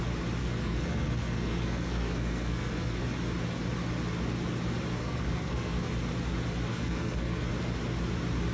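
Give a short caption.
Steady low hum and hiss of running machinery.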